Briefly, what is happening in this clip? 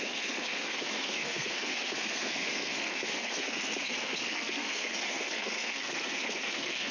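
Audience applauding: steady, dense clapping at an even level.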